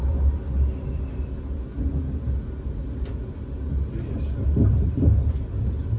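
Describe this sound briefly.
Low rumble of a South Western Railway Class 450 electric multiple unit running along the track, heard from inside the carriage, with a few faint clicks over it.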